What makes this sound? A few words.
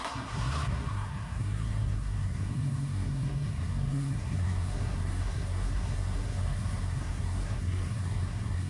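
boat engine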